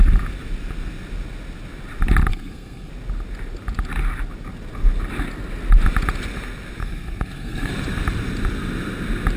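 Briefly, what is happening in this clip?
Small ocean waves breaking and washing up a sandy beach in a steady hiss, with a few short knocks.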